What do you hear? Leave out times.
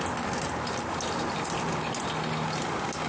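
Engine coolant draining in a thin stream from a disconnected lower radiator hose into a drain pan. It makes a steady trickle with scattered small ticks of splashing drops, over a faint low hum.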